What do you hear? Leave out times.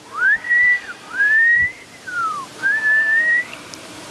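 A run of about five clear whistled notes, each sliding up or down in pitch.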